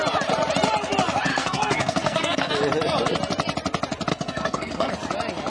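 Marching band drumline playing fast, even strokes on snare drums, with voices and chatter mixed in.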